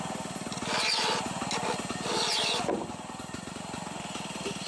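Two-stroke chainsaw running and cutting wood, its engine surging louder about a second in and again about two and a half seconds in, then running more quietly from about three seconds on.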